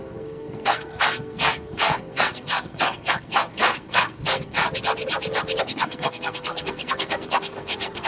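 Fine paintbrush scratching across canvas in short repeated strokes, starting about half a second in and growing quicker about halfway through.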